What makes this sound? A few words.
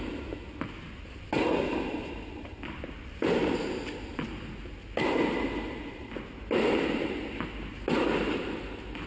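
tennis ball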